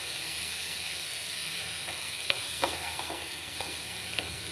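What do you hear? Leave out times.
Grated carrots sizzling gently in ghee in a non-stick kadai over a low flame, stirred with a wooden spatula, with a few knocks of the spatula against the pan.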